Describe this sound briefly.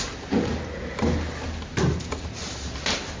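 Hands working a ball of pizza dough on a floured wooden board: a handful of short, soft pats and brushing sounds.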